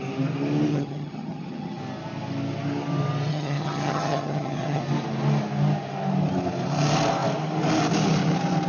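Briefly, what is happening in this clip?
Many banger race cars' engines running together, rising and falling as they rev around the oval, with skidding tyres and scattered sharp bangs.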